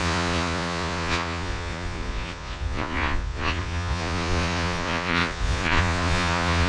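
Wind buffeting the microphone over small waves washing on a pebble beach, with a few short crunches of footsteps on the stones.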